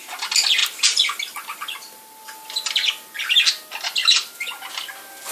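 Pet budgerigars chirping and chattering: several clusters of quick, high calls with short pauses between them.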